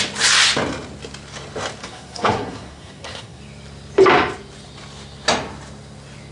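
A rammed-up sand-mold drag being flipped over on its molding board: a short scrape and then several separate wooden and metal clunks as the flask is turned and set down, the loudest about four seconds in.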